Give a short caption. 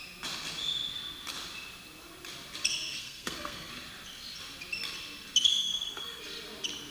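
Badminton doubles rally: sharp racket hits on the shuttlecock at irregular intervals.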